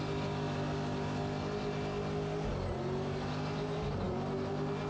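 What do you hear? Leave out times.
A high-powered car engine revving hard during a burnout, its pitch rising and falling rapidly, with tyre squeal.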